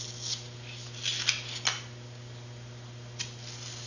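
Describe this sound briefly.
Foam board being cut by hand, faintly.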